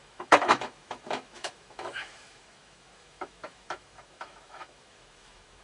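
Screwdriver and hands knocking and clicking against a hard plastic mounting frame: a quick cluster of sharp clicks and knocks, then a few lighter ticks about three seconds in.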